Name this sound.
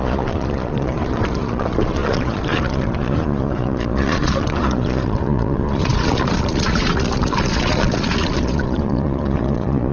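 water splash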